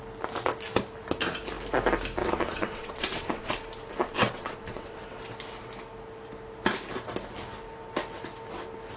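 A parcel being unwrapped by hand: irregular crackles, taps and rustles of packaging, busiest in the first few seconds and thinning out later, with a sharp click about seven seconds in.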